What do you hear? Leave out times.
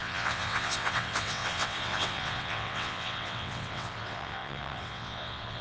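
Busy indoor volleyball gym: volleyballs being hit and bouncing on a hardwood floor in a steady scatter of sharp knocks, with short high-pitched squeaks dotted throughout and background voices of players and spectators, all in the echo of a large hall.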